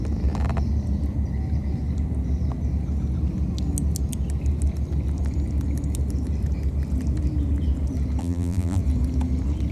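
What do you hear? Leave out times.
Outdoor ambience: a steady low rumble.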